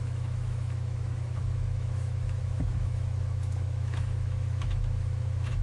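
A loud, steady low hum with no speech over it, the same background hum that runs under the narration. A few faint clicks come in the middle.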